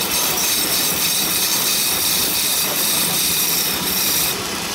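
Motor-driven wood lathe running while a hand-held chisel cuts into the spinning wooden blank, a loud continuous scraping with a steady machine hum beneath, easing briefly about two-thirds through.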